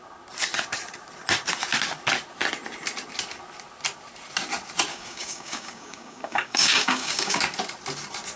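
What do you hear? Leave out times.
A clear plastic blister pack being pried and torn open by hand: the plastic crackles and crinkles in irregular bursts with sharp snaps.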